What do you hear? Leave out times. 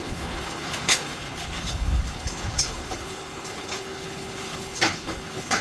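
Metal spatula and tongs knocking, clinking and scraping on a steel griddle and a perforated steel tray, in irregular strikes with a few sharper knocks, over a steady sizzle and a faint steady hum.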